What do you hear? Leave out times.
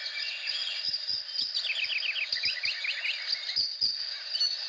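Tropical rainforest animal chorus.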